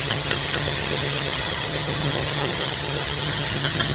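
Heavy truck's diesel engine idling, a steady low rumble under an even hiss, with a few light clicks.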